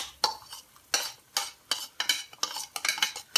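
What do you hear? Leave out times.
Metal spoon scraping and clinking against a metal saucepan while stirring melted chocolate, ground peanuts and cocoa powder, with many quick, sharp clicks.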